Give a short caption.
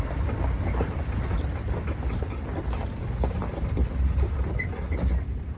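Car engine running as the car creeps slowly along a dirt track.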